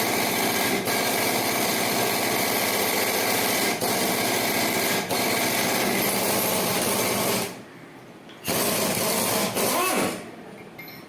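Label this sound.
machine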